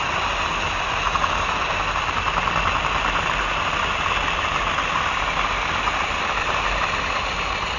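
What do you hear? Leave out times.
Battery-powered Thomas & Friends toy trains running on plastic track: the steady whir of their small electric motors and gears, with wheels and coaches rolling over the track joints.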